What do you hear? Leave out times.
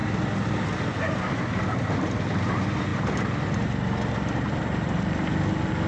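Auto-rickshaw driving along a road, heard from inside.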